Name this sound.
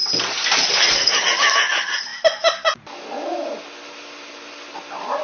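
water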